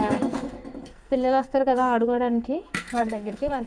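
A woman's voice talking, with a sharp clink of steel kitchenware just before three seconds in.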